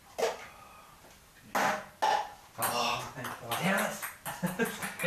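A ping-pong ball bouncing on a beer pong table: a light tick, then two sharp, loud bounces about half a second apart, followed by voices.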